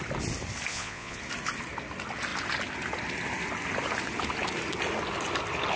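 Wind blowing on the microphone, with small splashes and squelches of hands groping through shallow muddy water.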